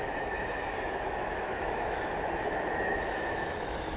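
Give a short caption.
Intercity Direct passenger train passing at speed.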